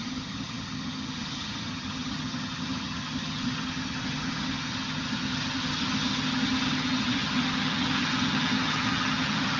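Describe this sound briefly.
Compact tractor engine running steadily as it tills a garden row, growing louder as it comes closer.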